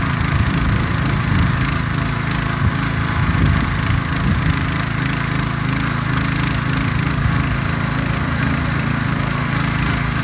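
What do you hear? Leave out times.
Ruris DAC 7000 ACC2 motor hoe (rotary tiller) engine running steadily under load as its tines churn through garden soil.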